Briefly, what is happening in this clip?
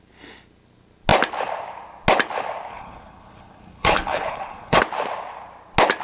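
Seven gunshots at uneven intervals.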